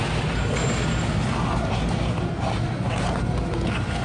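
Steady background hum of a shop, with faint distant voices and one short knock about a tenth of a second in.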